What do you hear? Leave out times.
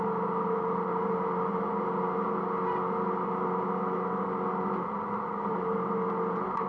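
Mini Cooper S (R53) supercharged four-cylinder engine heard from inside the caged cabin, holding a steady, nearly constant note.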